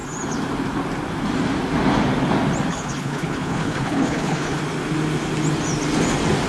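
Steady low rumbling noise with a faint hum, growing louder toward the end, and four brief groups of short, high chirping bird calls.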